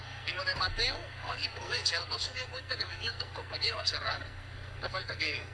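A match commentator's voice, quieter than the surrounding talk, narrating the football footage as it plays, over a low steady hum.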